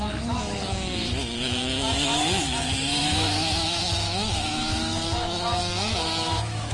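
Motocross dirt bike engines revving, their pitch repeatedly climbing and dropping as the bikes ride the jumps, over a steady hiss.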